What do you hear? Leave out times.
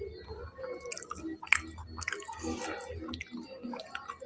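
A person chewing fried pakoras close to a clip-on microphone: wet mouth sounds broken by many irregular, sharp crunchy clicks.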